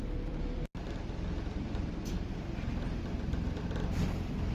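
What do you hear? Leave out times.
Scania N230UD double-decker bus heard from inside the passenger cabin, its engine and running noise a steady low drone.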